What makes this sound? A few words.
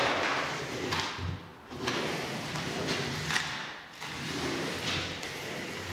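iron on paper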